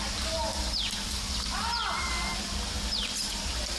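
Outdoor ambience with a bird's short, high call falling sharply in pitch, repeated about once a second. A single rising-and-falling call sounds about halfway through, over a steady low rumble.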